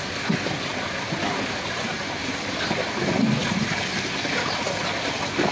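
Steady background hiss, with a brief soft sound about three seconds in.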